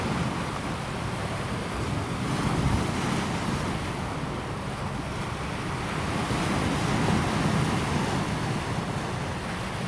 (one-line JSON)
{"title": "紅毛港遊憩區, Xinfeng Township - in the beach", "date": "2017-08-26 13:09:00", "description": "in the beach, Seawater high tide time, sound of the waves\nZoom H2n MS+XY", "latitude": "24.92", "longitude": "120.97", "altitude": "6", "timezone": "Asia/Taipei"}